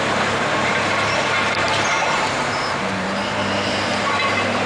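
Komatsu hydraulic excavator's diesel engine running steadily, with a few light knocks from the rubble it is working. Its note shifts about three seconds in.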